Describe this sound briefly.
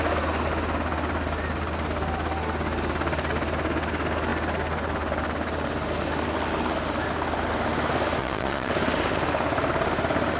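UH-60J rescue helicopter running steadily: turbine and rotor noise with a low, even rotor beat.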